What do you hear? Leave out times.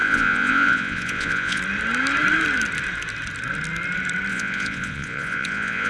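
2006 Yamaha Apex snowmobile's four-stroke four-cylinder engine under way, its note rising and falling again and again as the throttle is worked, over a steady high whine.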